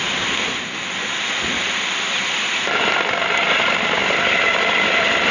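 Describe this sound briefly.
Coast Guard HH-65 Dolphin helicopter hovering low overhead.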